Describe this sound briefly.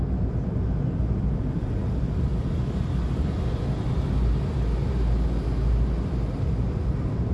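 Automatic tunnel car wash heard from inside the car: a steady rush and rumble of water spray and wash machinery working over the windshield and roof.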